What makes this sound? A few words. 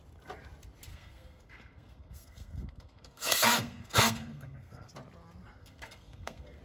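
cordless drill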